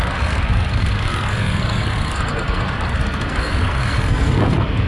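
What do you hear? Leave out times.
Strong wind buffeting the microphone.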